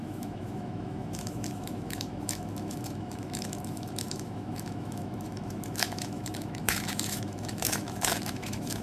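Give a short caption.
Foil trading-card pack wrapper crinkling and tearing as it is opened by hand.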